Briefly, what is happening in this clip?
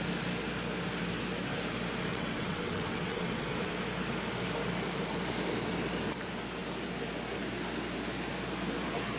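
Steady running water and hum of a seawater tank's circulation.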